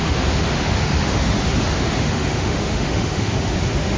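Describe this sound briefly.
Niagara's Horseshoe Falls pouring into its plunge pool: a loud, steady rush of falling and churning water, heaviest in the deep end.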